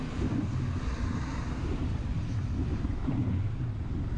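Wind buffeting the microphone on a moving bicycle: a steady, low rumble.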